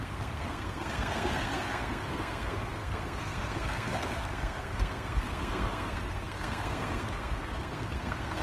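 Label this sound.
ocean waves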